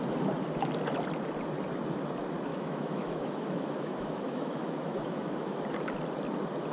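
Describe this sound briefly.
River water rushing and flowing steadily, a constant even wash.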